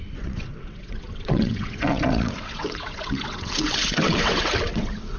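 Lake water splashing and streaming off a dripping clump of weeds, with a small pike caught in it, as it is hauled up over the side of a rowboat; loudest about three and a half to four and a half seconds in. A few knocks and handling noises come before it.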